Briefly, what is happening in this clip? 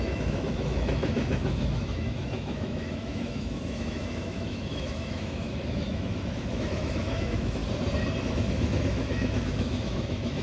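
Double-stack intermodal freight train's well cars rolling past at close range: a steady, low rolling noise of steel wheels on the rails.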